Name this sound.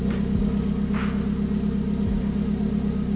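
car engine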